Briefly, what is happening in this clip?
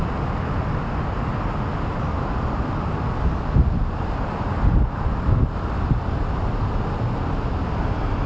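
Steady noise of city road traffic with a gusty low rumble of wind on the microphone.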